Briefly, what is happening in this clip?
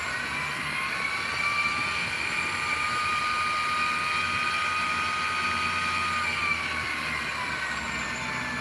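RC-airplane brushless outrunner motor whining as it spins.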